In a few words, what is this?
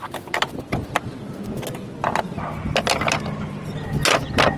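wood router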